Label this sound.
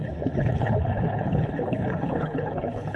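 underwater bubbles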